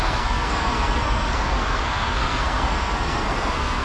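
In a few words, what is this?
road traffic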